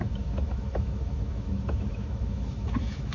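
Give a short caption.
Ford F-150's 5.0 L V8 idling in park at about 800 rpm, a steady low rumble heard from inside the cab.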